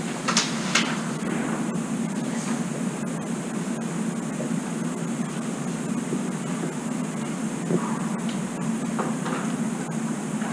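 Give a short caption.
Indoor room tone: a steady low hum.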